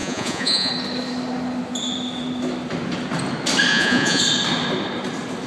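Floorball play in a sports hall: plastic ball and sticks clicking and knocking, with shoes squeaking on the court floor in short high squeals, all echoing in the hall. A steady low hum runs underneath.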